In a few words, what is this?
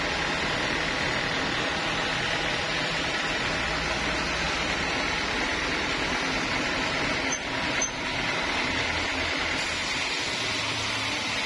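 sawmill saw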